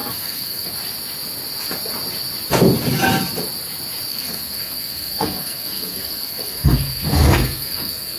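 A few dull knocks and bumps of hands on the open desktop PC's metal chassis, touched to discharge static: one about two seconds in and two close together near the end. A steady high-pitched whine or trill runs under them.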